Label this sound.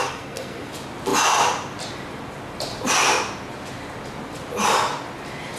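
breathing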